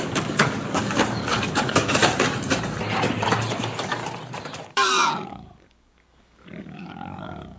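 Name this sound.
sheep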